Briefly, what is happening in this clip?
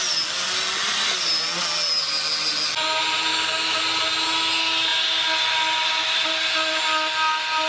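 Angle grinder with a sanding disc grinding into a wooden block, its motor whine wandering in pitch as it is pressed into the wood, over a steady abrasive hiss.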